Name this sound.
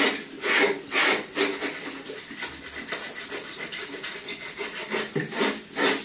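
scrubbing brush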